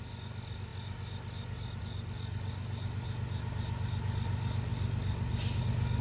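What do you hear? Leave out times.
Insects chirping steadily in a quiet spot.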